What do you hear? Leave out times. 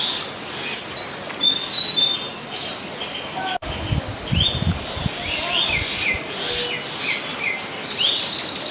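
Many small birds chirping and twittering in a busy chorus of short, quick calls.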